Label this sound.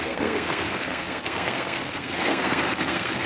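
plastic bag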